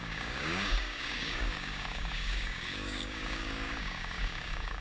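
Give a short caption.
Motocross bike engine heard from an onboard camera, revving up and dropping back again and again as it is ridden round a dirt track.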